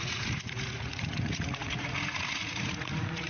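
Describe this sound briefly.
Pond water splashing and trickling as a keepnet full of common carp (ikan mas) is hauled out at the bank, the fish thrashing inside.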